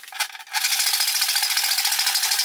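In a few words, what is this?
handsaw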